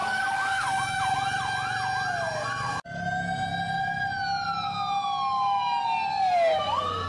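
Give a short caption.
Fire truck sirens from several passing fire engines. They overlap in slow rising-and-falling wails and fast yelping sweeps. The sound breaks off and picks up again a few times.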